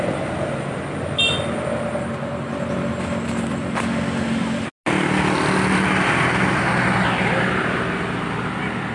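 A steady low motor hum under outdoor background noise, with a short high chirp about one and a half seconds in. The sound drops out for an instant about halfway and comes back.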